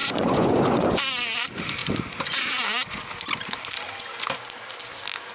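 Cordless drill running in short bursts, its high motor whine wavering in pitch as the trigger is worked, then a stretch of quieter clicks and rattles in the second half.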